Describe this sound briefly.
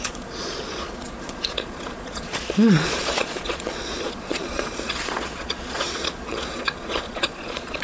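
Close-up mouth sounds of gnawing and chewing LA galbi, marinated beef short ribs, off the bone: many small wet clicks and crunches.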